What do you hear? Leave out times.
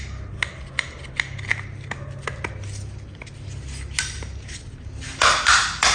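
Small metal engine parts of a two-stroke brush cutter (crankcase halves, bearing, crankshaft and piston) being handled and fitted on a metal workbench: scattered light clicks and knocks, ending in a quick run of sharp clicks.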